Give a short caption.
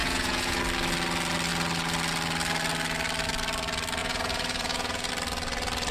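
Single-engine Cessna's piston engine and propeller droning as it flies low overhead.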